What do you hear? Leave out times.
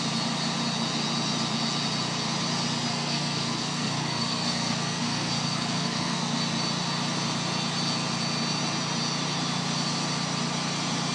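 Tru-Cut HS-70 bandmill running steadily under load, its engine and band blade sawing through a wide log in one continuous cut.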